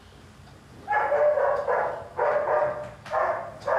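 A dog barking while held on a training table: after a quiet first second, about five loud barks in a quick run.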